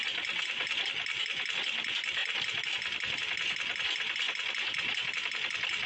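Sewing machine running at a fast steady pace, its needle stitching through cloth in a rapid even ticking rhythm, then stopping about six seconds in.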